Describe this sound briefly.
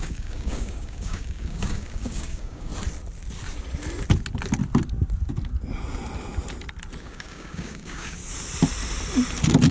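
Footsteps on a frosted wooden jetty: irregular knocks and crunches of boots on the boards, with tackle rattling and a steady low rumble on the microphone.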